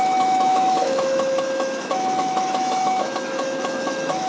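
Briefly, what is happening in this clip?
Railway level-crossing warning alarm sounding from the horn loudspeaker on the crossing pole.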